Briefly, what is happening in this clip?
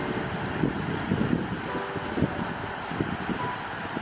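Fountain jets splashing steadily, with wind gusting on the microphone in an irregular low rumble.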